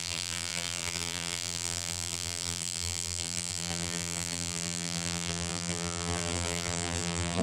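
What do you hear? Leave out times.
Cockles frying in chilli paste in a pan, sizzling, with a spatula stirring and a few light knocks against the pan.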